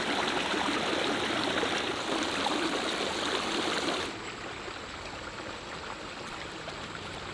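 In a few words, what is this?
frying oil, creek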